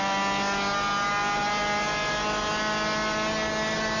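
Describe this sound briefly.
A Honda Challenge race car's four-cylinder engine heard from inside the cockpit, running at high revs through a lap.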